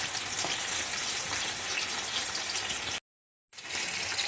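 Catla fish steaks sizzling as they shallow-fry in hot oil in a frying pan, a steady hiss with small crackles as each piece goes into the oil. The sound drops out completely for about half a second a little past three seconds in, then resumes.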